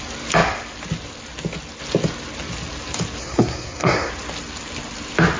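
Wooden spatula stirring and turning ground beef, carrots and spinach in a nonstick frying pan: irregular knocks and scrapes against the pan, roughly two a second, a few of them much louder, over a faint sizzle from the pan.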